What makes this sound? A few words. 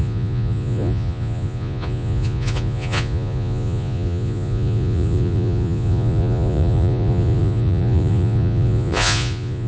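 air rifle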